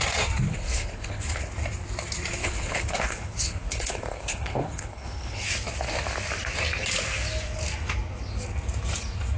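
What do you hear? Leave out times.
Kittens scuffling against grain sacks and a plastic sheet on a concrete floor: faint, scattered rustles and light scratches over a low steady rumble.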